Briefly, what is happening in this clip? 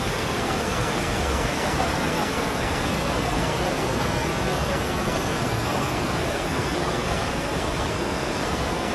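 Shallow rocky river rushing steadily over boulders and small rapids, a constant rush of water.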